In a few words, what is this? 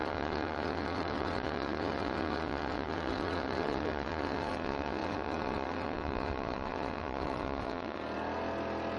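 car engine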